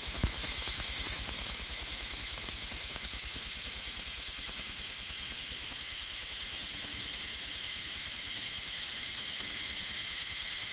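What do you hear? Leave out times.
Handheld 1500 W fiber laser welder running a continuous weld along a steel joint.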